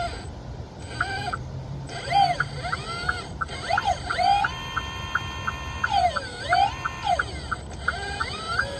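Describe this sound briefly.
Hydraulic pump motor of an RC articulated dump truck whining, its pitch rising, holding and falling again and again as the steering hydraulics are worked.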